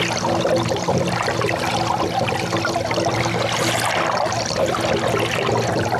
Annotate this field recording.
Ausserhalb der Mühle nahe am Bachzufluß an einem Wasser-Filterbecken. Der Klang des bewegten, leicht sprudelnden Wassers. Outdoor near the small stream that leads into the river Our. At a water filter basin. The sound of the moved and mild sparkling water.